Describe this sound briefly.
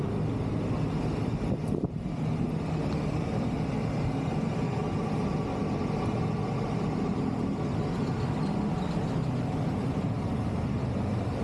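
Motorcycle engine running with road and wind noise on a helmet-mounted camera while riding.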